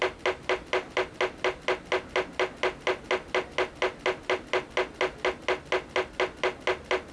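A rapid series of sharp, evenly spaced taps, about four a second.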